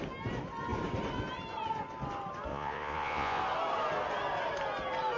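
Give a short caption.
Commentators laughing and talking over crowd noise from the stands.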